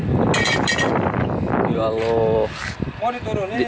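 Mostly people talking, with a few brief sharp clinks about half a second to a second in.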